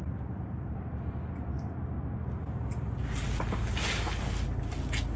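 A steady low hum. A little past halfway it is joined by rustling and a few sharp knocks as the camera is picked up and handled.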